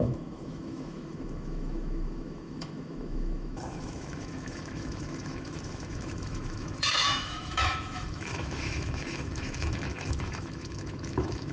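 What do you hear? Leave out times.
Beans in tomato sauce simmering and sizzling in a frying pan while a spoon stirs and scrapes through them, with small ticks of the utensil against the pan.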